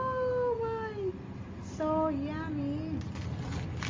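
Two long drawn-out vocal tones: the first high, held and falling slightly at its end, the second lower and wavering. Near the end, a knife crunches through the crisp crackling skin of a rolled roast pork belly.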